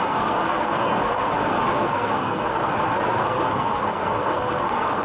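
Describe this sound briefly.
Steady road noise inside a car cruising at highway speed: tyre noise and engine hum at an even level, with no change in pace.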